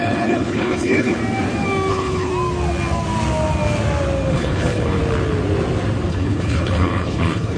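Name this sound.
motocross bike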